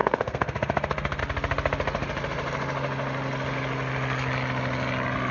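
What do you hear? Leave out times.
Two-bladed crop-dusting helicopter flying low past.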